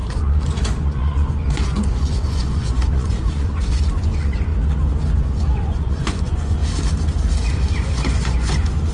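Kittens scuffling and wrestling on a rug and dry leaves: scattered soft rustles and sharp little clicks, with a few louder ones about two seconds in, about six seconds in and twice near the end, over a steady low outdoor rumble.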